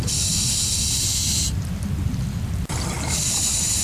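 Scuba regulator hissing on two inhalations, each about a second and a half long and about three seconds apart, over a steady low underwater rumble.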